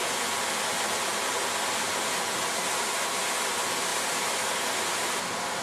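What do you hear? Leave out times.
Escher Wyss P-5 two-stage pusher centrifuge running: a loud, steady whirring rush from its drive motor and spinning stainless basket, with a constant hum of several steady tones.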